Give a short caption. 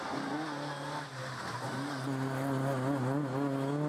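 Group A 2-litre class race car's engine revving hard, its note climbing and dropping again and again as it accelerates, brakes and shifts through a cone slalom.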